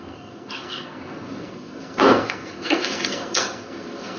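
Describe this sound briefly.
Steel kitchen vessels being handled: a few separate knocks and scrapes.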